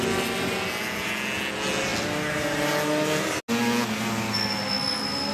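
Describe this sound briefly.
Classic racing motorcycle engines running hard as bikes lap the track, their notes gliding up and down through the revs.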